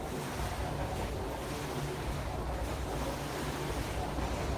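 MTR Kwun Tong line Q-Train pulling into the platform. The passing cars make a steady rushing noise of wheels on rail and displaced air over a low hum.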